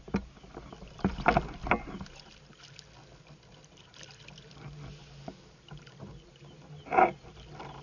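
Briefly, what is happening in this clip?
Irregular knocks and clatter against a plastic fishing kayak's hull and gear while a hooked fish is fought to the boat.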